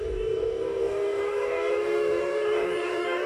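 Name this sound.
steam whistle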